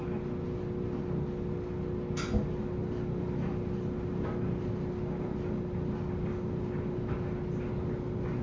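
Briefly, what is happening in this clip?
Front-loading clothes dryer running, its drum tumbling a load of clothes with a steady hum and low rumble.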